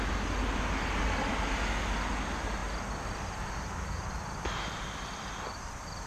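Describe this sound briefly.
Traffic on a nearby road.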